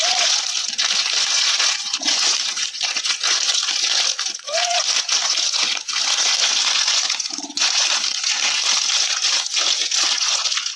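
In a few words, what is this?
snack wrapper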